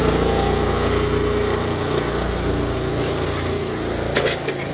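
A motor engine running with a steady pitch, slowly fading away, with a couple of sharp clicks near the end.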